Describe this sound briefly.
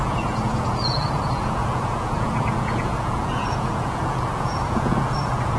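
Outdoor pond-side ambience: a steady low rumble with a few faint, short, high bird chirps.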